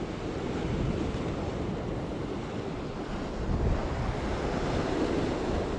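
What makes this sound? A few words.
waves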